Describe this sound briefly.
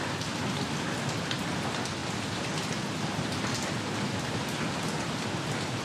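Steady rain falling, an even hiss with scattered sharp drip ticks.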